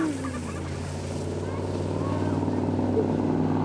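A steady, low engine-like hum that grows slowly louder, just after a drawn-out falling vocal glide, like a yell, dies away about a third of a second in.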